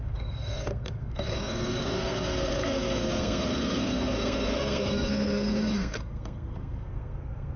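Cordless drill with a 5/32-inch bit boring a pilot hole into a wooden post: two short bursts about half a second in, then a steady run of almost five seconds that stops abruptly near the end.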